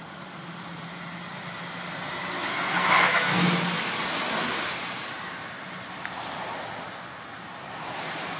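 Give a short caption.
Car driving slowly, heard from inside.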